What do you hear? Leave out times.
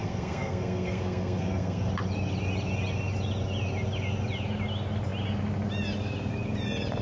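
Wild turkey gobbling, with many songbirds chirping around it over a steady low background hum.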